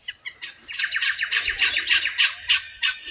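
A bird calling in a quick run of short, high notes, about six a second, starting about half a second in and lasting a couple of seconds.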